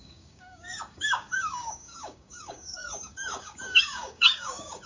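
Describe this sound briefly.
Several puppies whining and yipping over one another as they jostle in a crowded tub.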